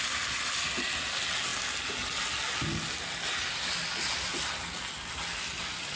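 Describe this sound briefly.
Minced chicken sizzling in a nonstick frying pan as it is stirred with a silicone spatula.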